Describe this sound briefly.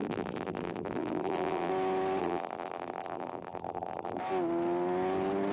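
Motorcycle engine heard from the rider's seat, its pitch climbing steadily under acceleration and dropping back several times as the bike changes gear or slows.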